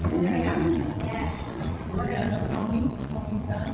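Indistinct voices talking over the hoofbeats of a horse walking on the dirt footing of a riding arena.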